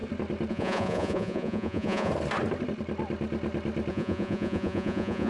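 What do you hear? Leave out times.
Kawasaki Vulcan S 650's parallel-twin engine running loud through a new Danmoto Highwayman full aftermarket exhaust: revved in about four short blips with pops between them.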